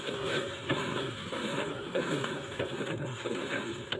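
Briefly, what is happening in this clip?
Foot-pedal rice drum thresher whirring and rattling continuously as bundles of rice stalks are pressed against its spinning toothed drum, the clatter swelling each time a fresh bundle is fed in.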